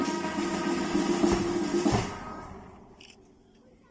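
Brass band with sousaphones and bass drums holding a final sustained chord, punctuated by two bass drum strikes, cutting off about two seconds in and dying away.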